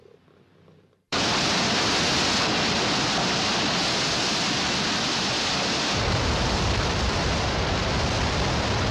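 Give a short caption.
Waterfall pouring.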